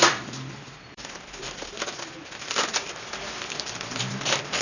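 Padded nylon camera-bag dividers being handled: rustling, with three short rasps like hook-and-loop (velcro) fasteners pulled apart, one at the start, one near three seconds and one near four and a half seconds.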